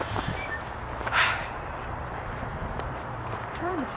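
Footsteps of a person walking, with a steady low rumble of wind on the microphone and a short hiss about one and a half seconds in.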